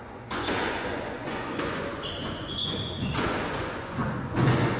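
Squash rally: the hollow ball struck by rackets and smacking off the court walls about once a second, ringing in the enclosed court, with a brief high squeak from court shoes on the wooden floor around the middle.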